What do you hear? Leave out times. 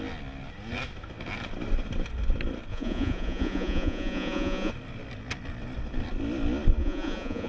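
Off-road dirt bike engine revving up and down over and over as the throttle is opened and closed, with clattering knocks from the bike over the rough trail.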